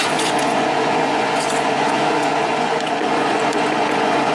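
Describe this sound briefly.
Bella 3.2-quart air fryer running, its fan giving a steady hum with a whirring rush of air.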